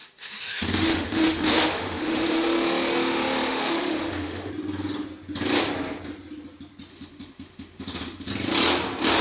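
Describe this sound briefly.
200cc ATV engine revving as the quad is ridden forward.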